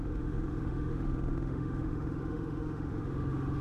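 Royal Enfield Classic 500's single-cylinder engine pulling steadily in third gear under load up a steep climb, at an even, unchanging pitch; it is still pulling, like a tractor.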